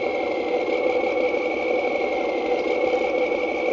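Electric drivetrain of an RC CROSS KrAZ-260 6x6 scale truck running steadily at low speed: a constant motor and gear whine with little change in pitch.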